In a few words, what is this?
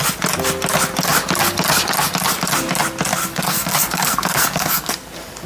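spray bottle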